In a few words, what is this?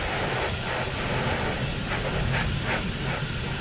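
oil extractor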